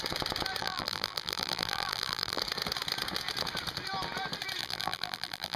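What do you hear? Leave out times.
Many paintball markers firing in rapid, continuous strings, a dense popping that starts abruptly and keeps up throughout. Players' voices shout over the fire.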